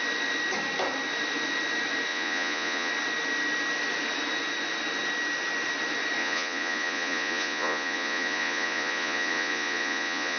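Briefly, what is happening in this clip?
Leico Leifeld PNC 106 CNC metal-spinning lathe running, its rollers pressing a spinning sheet-metal part against the mandrel: a steady loud hiss with a high whine.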